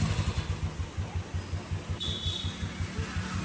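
A Royal Enfield 350's single-cylinder engine catches and settles into an even idle of about seven thumps a second, with hydrogen and oxygen from a decarbonizing machine being fed into its air intake. A short high beep comes about two seconds in.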